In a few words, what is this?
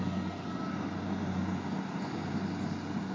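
combine harvester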